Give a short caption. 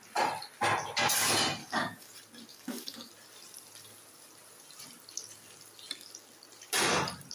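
Kebabs frying in hot oil in a brass karahi, the oil sizzling and spitting.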